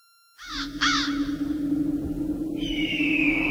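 Two short, harsh bird calls about half a second in, then a longer high call that slowly falls in pitch near the end, over a low steady drone.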